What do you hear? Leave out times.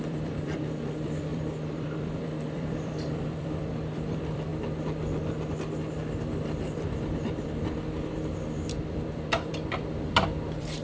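Kitchen clatter.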